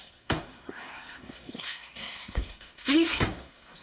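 An inflated rubber balloon being batted by hand: a few sharp taps and knocks, the strongest about half a second in. A short burst of voice follows around three seconds in.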